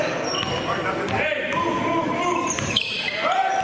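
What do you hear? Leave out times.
Live basketball game in a large, echoing gym: a basketball dribbling and bouncing on the hardwood floor, sneakers squeaking, and players' voices calling out throughout.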